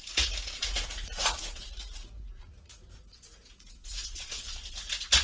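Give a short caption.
Foil trading-card packs crinkling and being torn open by hand as the cards are pulled out.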